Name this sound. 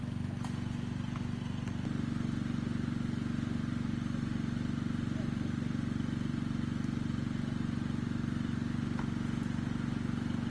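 engine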